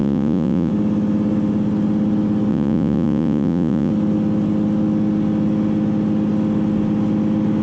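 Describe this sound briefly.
JR Hokkaido H100 (DECMO) diesel-electric railcar heard from inside as it pulls away.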